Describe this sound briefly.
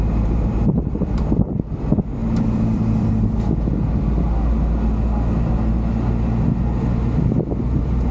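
JAC truck's diesel engine running while driving, heard from inside the cab, with a steady low hum whose pitch steps up and down several times as engine speed changes.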